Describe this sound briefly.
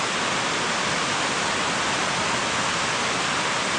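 River waterfall rushing, a steady, unbroken sound of falling water.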